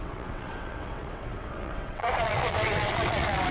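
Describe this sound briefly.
American Airlines Airbus A321 jet airliner on final approach, flying low overhead.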